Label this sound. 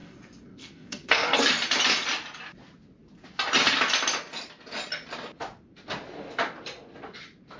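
hand tools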